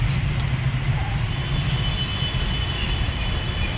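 Steady low rumble of a distant engine, strongest in the first couple of seconds, with a faint thin high whine joining about halfway through.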